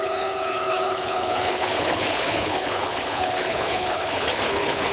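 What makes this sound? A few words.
passenger train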